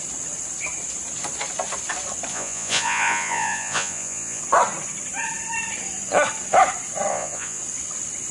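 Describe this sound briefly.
Dogs barking and yelping as they play.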